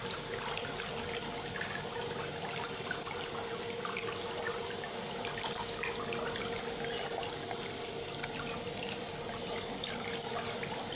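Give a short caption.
Swimming pool water trickling and lapping steadily, with small drips and splashes throughout and a steady hum underneath.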